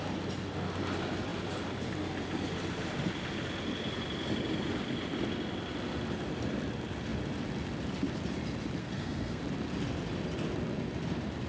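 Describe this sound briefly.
Freight cars rolling past at a grade crossing: a steady rumble and clatter of steel wheels on the rails, with a few sharper knocks.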